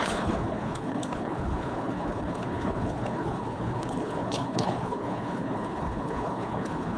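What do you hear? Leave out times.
Steady room noise like a running fan, with a faint steady high tone, and a few light scrapes and clicks of a small screwdriver on a mobile phone's circuit board.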